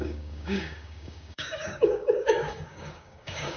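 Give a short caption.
A person's voice and short bursts of laughing.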